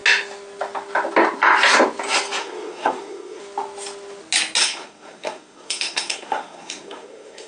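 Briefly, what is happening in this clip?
Plywood lathe parts and a wooden sharpening jig being handled, taken off and fitted: scattered wooden knocks, clicks and rubbing.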